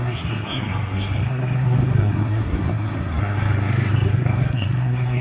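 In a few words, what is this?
engine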